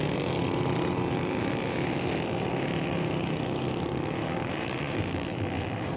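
Several motorcycle engines running and revving together, a dense, steady mix of engine notes.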